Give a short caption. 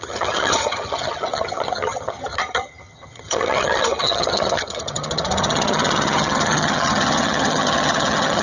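Troy-Bilt CSV 060 chipper shredder vacuum's Briggs & Stratton engine being pull-started after a repair.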